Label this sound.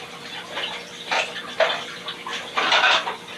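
washing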